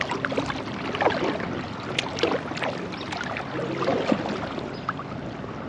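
Water sloshing with scattered small knocks and clicks around an inflatable kayak, over a steady low hum of road traffic.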